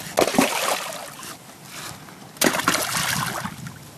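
Two rocks thrown into a river, each hitting the water with a sharp plunk and a splash about two seconds apart; the first is the louder.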